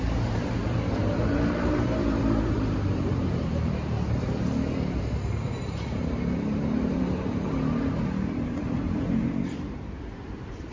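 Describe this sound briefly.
City street traffic.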